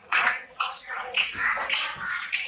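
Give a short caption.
A macaque biting and chewing a piece of fruit: scattered crunches and clicks with brief rustling noises.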